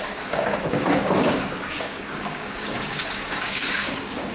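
Water splashing on a tiled bathroom floor around a wet husky being bathed, in short bursts about a second in and again for a second or so near the end.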